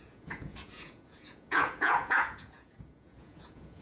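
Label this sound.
dog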